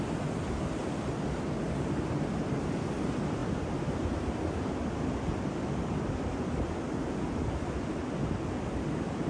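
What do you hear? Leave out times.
Ocean surf breaking and washing onto a beach.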